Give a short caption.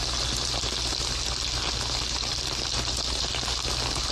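Spicy chicken dakgalbi sizzling steadily in a pan on the heat, a continuous hiss with fine crackling pops.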